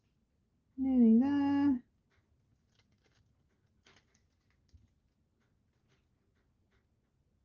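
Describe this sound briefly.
Hands working washi tape along the edge of a diamond-painting canvas: scattered light ticks and rustles.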